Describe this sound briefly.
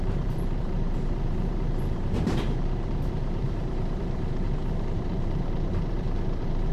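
MAN NL 283 Lion's City city bus's six-cylinder diesel engine running steadily, with a few short clicks and knocks.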